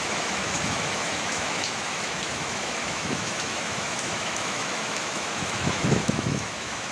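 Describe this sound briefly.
Heavy rain pouring steadily onto a flooded yard.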